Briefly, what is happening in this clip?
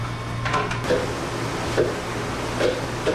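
Dishes and plastic dish racks clattering and knocking as they are handled.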